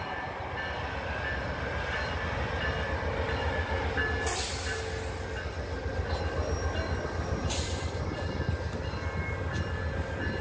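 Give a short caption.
VIA Rail GE P42DC diesel locomotive rolling in alongside the platform at the head of its train.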